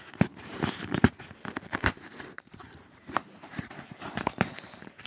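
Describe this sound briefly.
Shipping box being opened by hand: tape and packaging tearing, with paper and plastic packing material crinkling, in an irregular run of tearing and crackling noises with a few brief pauses.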